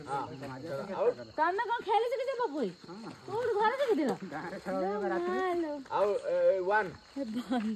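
Several people's voices calling out and talking in bursts, some long and drawn out, with a steady high insect trill, typical of crickets, running behind them.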